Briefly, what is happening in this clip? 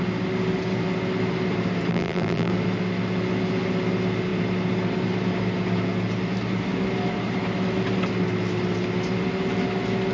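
John Deere tractor's engine running steadily, heard from inside the cab, with a thin steady whine above the drone and only slight changes in engine speed.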